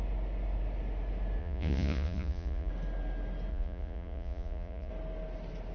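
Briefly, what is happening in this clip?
Biogas Scania P280 truck running, heard from inside the cab as a deep, steady rumble.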